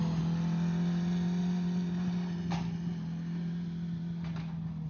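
600 micro sprint race car's engine running at a steady pitch, growing slightly fainter, with a single sharp click a little past the middle.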